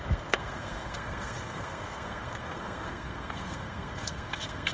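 A knife chopping carrots on a wooden cutting board: one sharp knock about half a second in, then a few faint taps near the end, over a steady low background noise.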